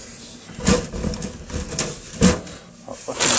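Glass reptile tank being handled: two sharp knocks, about half a second in and again about a second and a half later, then a scraping rush near the end.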